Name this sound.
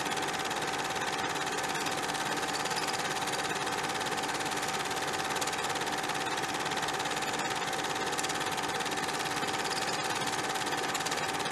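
machine noise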